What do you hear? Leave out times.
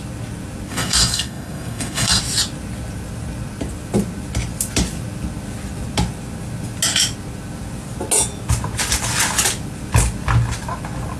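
Kitchen knife chopping strawberries on a chopping board: about ten sharp, unevenly spaced knocks of the blade striking the board.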